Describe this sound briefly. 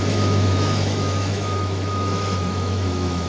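Kirby Heritage 2 upright vacuum running with a steady high motor whine while it is pushed back and forth over carpet, a deeper hum coming and going with the strokes.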